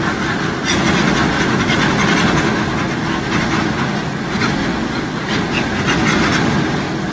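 Felt-tip permanent marker scratching across drawing paper, faint, in short strokes with brief pauses, starting about half a second in, as black areas are filled in.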